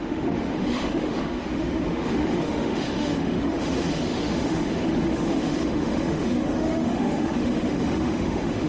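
Moscow Metro train running through a tunnel, heard from inside the carriage: a steady rumble of wheels and running gear on the rails, with a faint whine sliding in pitch about seven seconds in.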